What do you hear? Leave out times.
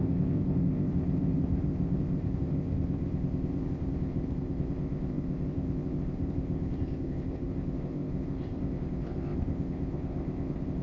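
Steady cabin noise inside a Boeing 737-800 climbing out after takeoff: a constant low rumble of its CFM56-7B engines and the airflow over the fuselage.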